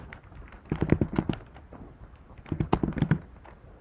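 Keystrokes on a computer keyboard as a terminal command is typed, in two short runs of rapid clicks, about a second in and again near three seconds.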